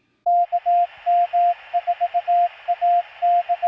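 Morse code sent as a single steady tone in dots and dashes over a hiss of radio static, starting about half a second in. The dots and dashes spell the amateur radio call sign KM4ACK.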